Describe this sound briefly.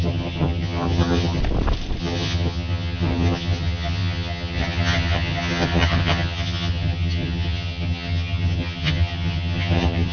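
Wind noise on the microphone of a camera moving along a dirt mountain-bike trail: a steady low rumble with frequent small knocks and rattles from the rough ground.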